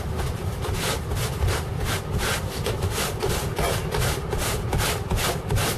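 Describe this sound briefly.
A cloth rubbing neat's-foot oil into the rough flesh side of a leather strap.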